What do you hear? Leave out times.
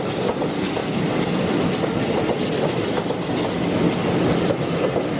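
Double-headed steam train led by Austerity 0-6-0 saddle tank 132 'Sapper' running past close by: locomotives and coaches rumbling and hissing, with wheels clicking over the rail joints.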